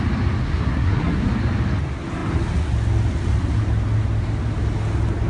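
Pilot boat's engines running steadily at speed, a low drone, with water rushing past the hull.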